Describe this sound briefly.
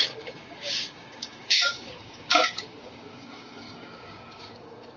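Steel bar clamps with wooden screw handles being set and tightened onto a wood block over a heated PVC pipe handle.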